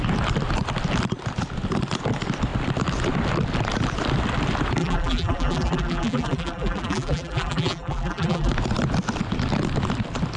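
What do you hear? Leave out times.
Heavy rain driven by wind, the drops striking close to the microphone in a dense crackle over a low wind rumble.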